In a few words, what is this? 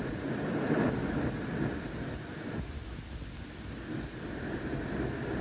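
jet fighter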